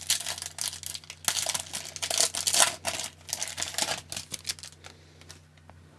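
Foil wrapper of an Upper Deck hockey card pack being torn open and crinkled as the cards slide out. The crackling rustle fades to a few soft rustles after about four and a half seconds.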